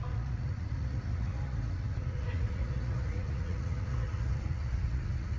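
A car engine idling steadily, a low even hum.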